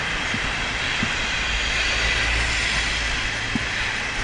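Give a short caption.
Wind rumbling on a helmet-mounted camera's microphone while cycling along a road, with road and traffic noise beneath.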